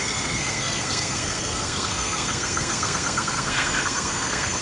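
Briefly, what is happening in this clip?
Mountain river rushing over rocks in a steady wash, with small birds calling over it.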